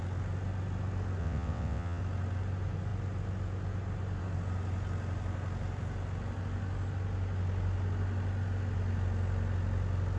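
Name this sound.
tractor engine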